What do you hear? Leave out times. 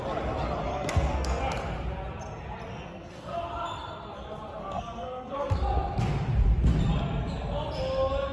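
A basketball bouncing repeatedly on a wooden gym floor, mixed with players' and the referee's voices, all echoing in a large indoor sports hall.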